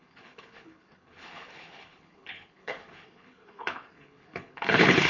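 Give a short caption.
A few light taps and clicks.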